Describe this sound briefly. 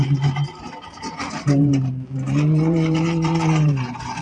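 Plastic toy dump truck pushed by hand across a rough floor mat, its wheels and body rolling and scraping in two stretches.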